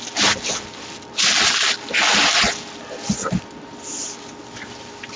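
Bubble wrap rustling and crinkling in a few short bursts as it is handled and pulled away from a football helmet packed in a cardboard box, with small clicks and taps between.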